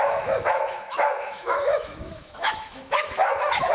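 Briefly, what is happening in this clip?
Dogs barking in a rapid, continuous string of short calls.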